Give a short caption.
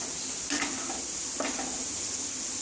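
Dough balls shallow-frying in hot oil in a non-stick kadai, sizzling steadily.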